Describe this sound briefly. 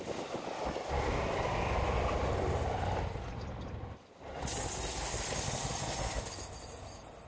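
Trains running on the tracks.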